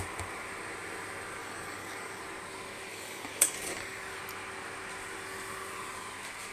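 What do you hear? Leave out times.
Steady fan hum of an induction hob heating a pot of simmering soup, with a few light clicks of a plastic spatula against the enamel pot.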